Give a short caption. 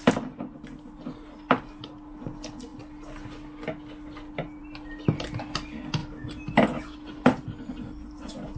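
Black PVC electrical tape being pulled off its roll and wrapped around a bundle of wires, with short irregular rasps of the tape unwinding and small clicks and knocks as the wires and roll are handled against a wooden bench. A steady low hum sits underneath.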